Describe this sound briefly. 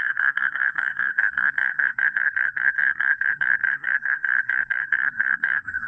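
Frogs calling in spliced recordings. First comes a dense chorus of croaks.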